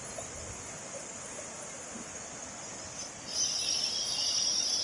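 Insects chirring in a steady high drone over the faint, even rush of a small waterfall; about three and a half seconds in a louder, shimmering insect chorus joins and holds.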